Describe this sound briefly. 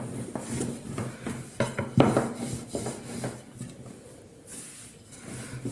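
A thin wooden rolling pin (oklava) rolling out a ball of dough on a floured countertop. It makes repeated rubbing rolling strokes in uneven spurts, with light knocks of wood on the counter.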